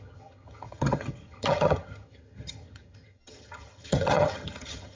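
Handling noise of a rolled-paper tube, a cardboard box and scissors on a countertop: a few short knocks and rustles, the loudest about four seconds in.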